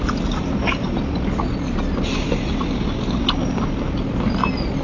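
Close-up sounds of eating spicy chicken feet: wet mouth smacks, sucking and small clicks of chewing as the skin is bitten and pulled off the bones, over a steady low rumbling hum.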